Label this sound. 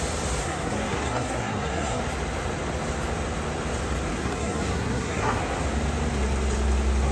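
excavator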